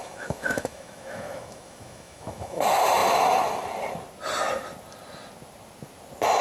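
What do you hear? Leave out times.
A sleeping man breathing heavily through his nose.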